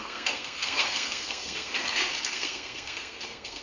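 Rustling and crinkling of a paper wrapping sheet being handled as an acrylic photo frame is lifted off a table, with a few light knocks of the frame along the way. The rustle fades toward the end.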